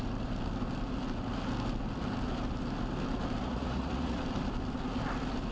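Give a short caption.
Steady engine and road noise of a vehicle driving along, with a constant low hum.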